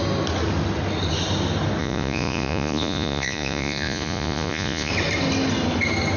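Badminton play on an indoor court: rackets smacking the shuttlecock, the sharpest hit about two and a half seconds in, and sneakers squeaking on the court floor in short bursts, over a steady hum of the hall.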